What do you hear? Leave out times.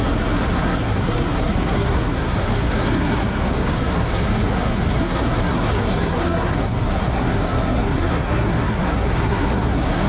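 Helicopter cabin noise in flight: a loud, steady din from the rotor and engine heard from inside the cabin, with a faint steady whine above it.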